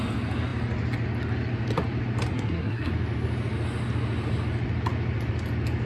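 Steady low hum and rush of air from a running ceiling fan, with a few faint clicks scattered through it.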